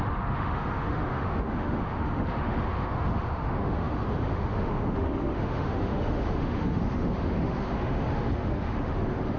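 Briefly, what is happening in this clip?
Wind rushing over the microphone and road and traffic noise while riding an electric motorcycle in city traffic.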